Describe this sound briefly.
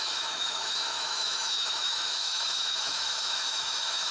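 Air-acetylene brazing torch burning steadily on a copper pipe joint.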